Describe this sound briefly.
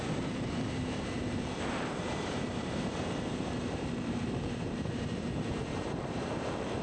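Honda CBR1000RR's inline-four engine running steadily at cruising speed under loud wind rush.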